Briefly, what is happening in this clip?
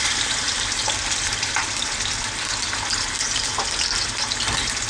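Raw chicken pieces sizzling in hot oil in an iron karahi, a steady frying hiss with occasional brief louder surges.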